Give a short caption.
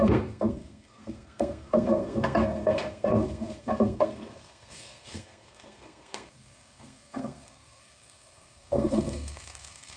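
Chicken wings and onions frying in a non-stick pan, sizzling, while a wooden spatula stirs and scrapes them, knocking against the pan again and again.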